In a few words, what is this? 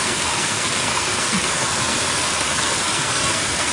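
running water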